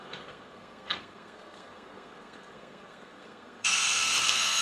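A few light handling clicks, then nearly four seconds in an electric drill starts and runs at a steady high whine, drilling a small hole in a brass hex piece held in a vise.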